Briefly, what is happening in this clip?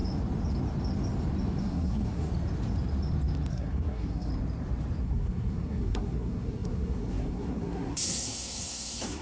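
Optare Solo single-deck bus's diesel engine and drivetrain heard from inside the saloon while driving.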